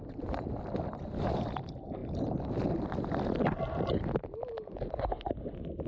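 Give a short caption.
Surf and splashing water heard at a GoPro right in the breaking waves.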